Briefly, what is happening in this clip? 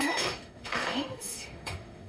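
A kitchen knife clicking and scraping against a metal baking sheet a few times as crosses are scored into flat rounds of bread dough.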